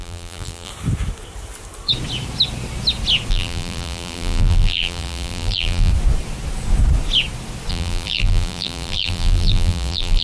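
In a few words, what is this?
chick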